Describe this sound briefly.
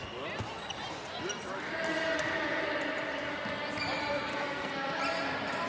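Badminton rally.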